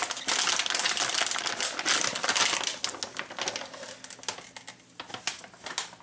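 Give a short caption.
Plastic vacuum-sealer bag crinkling and rustling as it is opened and peeled off a raw prime rib roast.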